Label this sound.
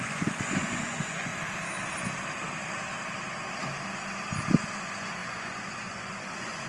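construction machinery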